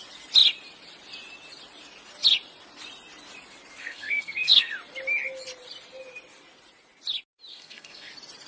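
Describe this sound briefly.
Birds chirping: sharp single chirps and short warbling calls.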